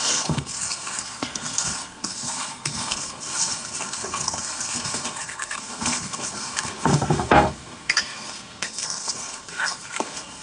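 A fork stirring a dry flour mixture in a stainless steel bowl: soft scraping with light clicks of metal on metal. One louder knock comes about seven and a half seconds in.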